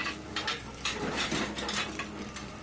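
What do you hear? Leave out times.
Tracked excavator's diesel engine running steadily while its bucket crushes and rips apart a bulldozer's steel body.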